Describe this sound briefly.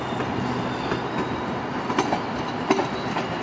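GO Transit bilevel passenger coaches rolling over the station tracks: a steady wheel-on-rail rumble with thin, high wheel squeal that comes and goes, and scattered clicks over rail joints and switches.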